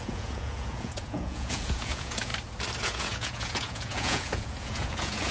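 Plastic bags and snack packaging rustling and crinkling as they are handled, with scattered light knocks, over a steady low hum.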